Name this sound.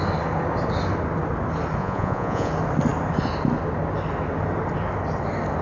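ambient noise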